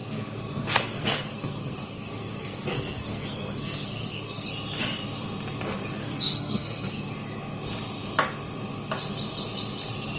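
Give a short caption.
Birds chirping now and then, in short high twittering calls, over a steady low background hum. A few soft single clicks come from dry lentils dropping from a small wooden scoop into a wooden bowl.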